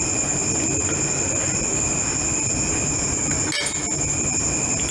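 A single sharp metallic clink about three and a half seconds in, as a metal serving spoon knocks against the metal kadai while gravy is being served. A steady high-pitched tone runs underneath.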